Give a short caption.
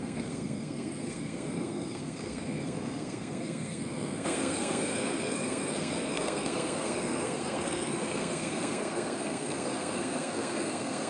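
Kitchen blowtorch flame running steadily as it caramelizes the sugar on top of a crème brûlée tart, lit with a sharp click just before.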